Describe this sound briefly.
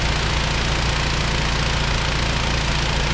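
Honda petrol-engine pressure washer running, spraying water at pressure through a gauge nozzle with a loud hiss over the engine.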